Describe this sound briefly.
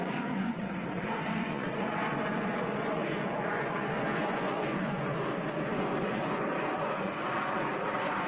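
Loud, continuous jet noise from fighters in flight. First a MiG-29 climbs away on both afterburners.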